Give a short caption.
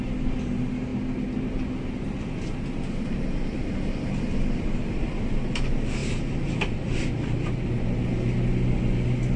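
Cabin noise inside a moving NPM Sutan Class coach: a steady engine hum with road rumble.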